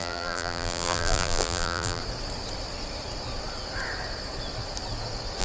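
Forest ambience: a steady high-pitched insect drone, with scattered bird calls, a little louder for a moment about a second in.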